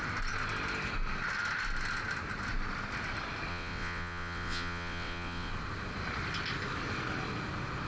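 Steady road and traffic noise heard while riding along a road, with a few light clicks and rattles and a short high beep near the end.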